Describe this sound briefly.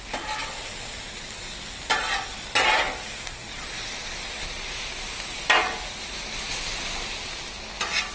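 Vegetables sizzling steadily on a hot steel Blackstone flat-top griddle while two metal spatulas scrape and clack against the cooking surface, chopping and tossing them.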